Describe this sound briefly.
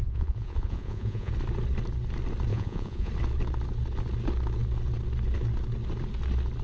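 Bicycle riding over a gravel road: a steady low rumble of wind buffeting the bike-mounted camera's microphone, with a constant crunch and rattle of the tyres on loose gravel.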